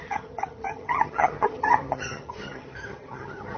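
Two-week-old Aussiedoodle puppies whimpering: a quick run of about seven short, high squeaks that rise and fall in pitch in the first half, then fainter.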